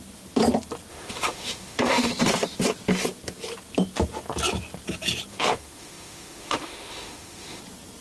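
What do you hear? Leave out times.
Oil-filled Headshok bicycle fork damper being pumped up and down by hand to bleed it.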